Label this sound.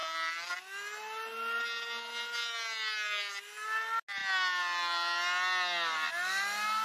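power planer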